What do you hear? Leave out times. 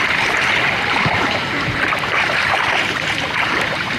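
Pool water splashing and lapping as a child in a swim vest paddles and kicks through it.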